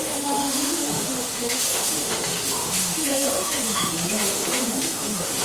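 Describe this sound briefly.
Food sizzling on a steel teppanyaki griddle while metal spatulas scrape and tap across the hot plate.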